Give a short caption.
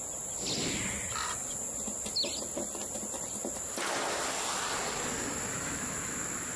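Birds chirping in short scattered calls over a steady high-pitched tone.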